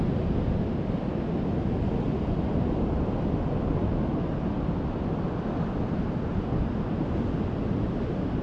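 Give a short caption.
Ocean surf washing onto the beach in slow swells, with wind rumbling on the microphone.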